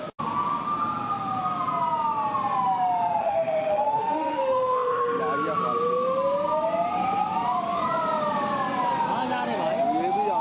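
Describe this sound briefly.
Several vehicle sirens wailing together, each rising and falling slowly and out of step with the others, as from a convoy of emergency vehicles.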